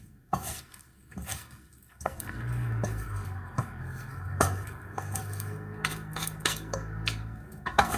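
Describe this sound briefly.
Fork and wooden spatula clinking and scraping against a stainless steel mixing bowl as a batter of shredded vegetables and egg is tossed and stirred, in irregular clinks.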